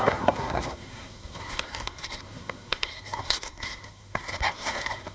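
Tunnel liner sheet being handled and shifted against the baseboard while hot glue sets: faint rustling and scraping with scattered small clicks and taps.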